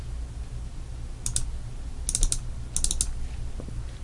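Short clicks from a computer mouse and keyboard: a pair about one and a half seconds in, then two quick runs of about four clicks each. A steady low hum sits under them.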